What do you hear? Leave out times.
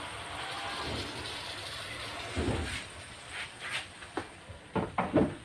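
Pork chops sizzling in a frying pan as marinade is poured over them, with a utensil scraping and knocking against the pan.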